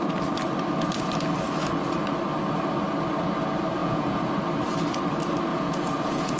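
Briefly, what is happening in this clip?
Wood pellets poured into a pellet smoker grill's hopper, a dense clatter of many small hard pellets coming in spells. Under it the grill's fan hums steadily, still running on the shutdown cycle.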